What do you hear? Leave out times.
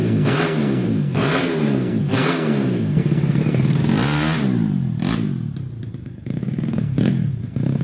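Modified Honda Revo Absolute's single-cylinder four-stroke engine, bored out to 150cc with a PWK 28 carburettor, revved hard in repeated throttle blips.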